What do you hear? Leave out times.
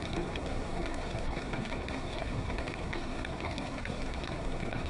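Underwater ambience picked up by an action camera in its housing: a steady crackle of faint clicks over hiss.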